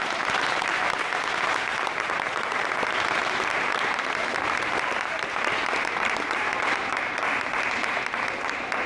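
Audience applauding in a hall: dense, steady clapping from many hands, thinning slightly near the end.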